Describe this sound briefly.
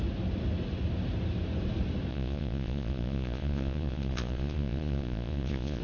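Steady road noise inside the cabin of a 1999 Ford Taurus cruising at highway speed: a low, even rumble of tyres, engine and wind that stays level throughout.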